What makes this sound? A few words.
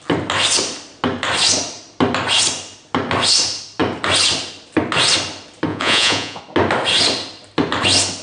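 hand plane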